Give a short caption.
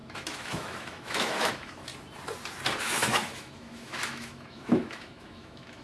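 Cardboard and styrofoam packing being handled while a large flat-panel display is unboxed: irregular rustling and scraping, with a few sharp knocks.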